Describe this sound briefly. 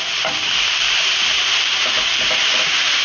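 Raw minced beef sizzling in a hot frying pan with onions, spring onion and thyme as it starts to brown, while a wooden spoon stirs and scrapes it around the pan.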